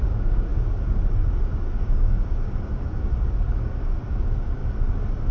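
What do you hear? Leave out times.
Car driving on a snowy road, heard from inside the cabin.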